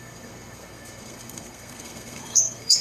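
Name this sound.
lovebird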